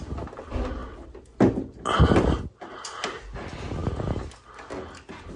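Fingernails picking and scraping at an adhesive warning sticker on the plastic casing of a ductless mini-split indoor unit, the label peeling away in short tugs, with a few louder scratches about one and a half seconds in.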